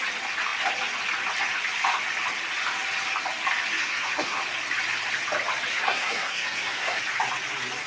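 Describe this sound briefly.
Hot oil sizzling and crackling steadily in a large steel wok as a batch of noodles deep-fries.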